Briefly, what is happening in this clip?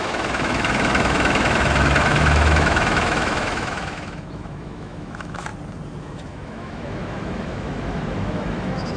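Outdoor street ambience: road traffic.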